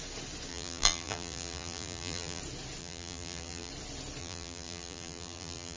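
Chicken and chorizo pieces sizzling in olive oil in a frying pan, a steady hiss, with a sharp click of metal tongs about half a second in as pieces are lifted out.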